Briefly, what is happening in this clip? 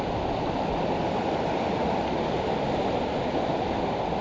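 Fast creek riffle rushing over rocks.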